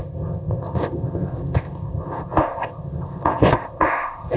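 Kitchen knife cutting through the top of a raw pie pumpkin: crisp crackles and creaks as the blade works down through the hard rind and flesh, getting louder in the last second or so.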